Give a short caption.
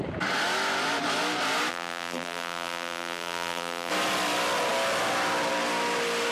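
First a distant burnout's rumble.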